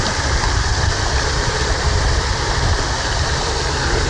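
Wind buffeting the microphone outdoors: a steady low rumble with a faint click near the end.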